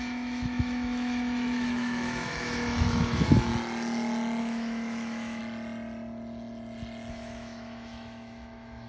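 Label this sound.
model airplane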